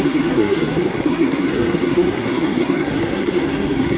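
Steady low rumble inside the cabin of a Boeing 737-800 taxiing, from its CFM56-7B turbofan engines at low thrust and the landing gear rolling on the taxiway.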